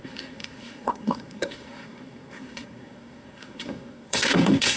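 A few light plastic clicks about a second in. Near the end comes a loud rustling scrape lasting under a second, from a long PVC pipe being bent into an arch and brushing the tarp spread beneath it.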